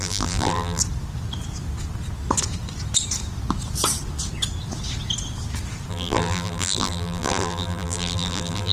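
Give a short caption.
Tennis rally on a hard court.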